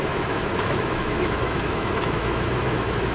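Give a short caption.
Inside an MCI D4000 coach under way: the Detroit Diesel Series 60 diesel engine and road noise running steadily.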